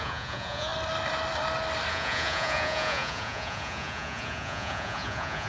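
Pro Boat Stiletto 29 brushless RC catamaran speeding across the water: a high, steady electric motor whine comes in about half a second in and fades out around halfway, over a steady hiss.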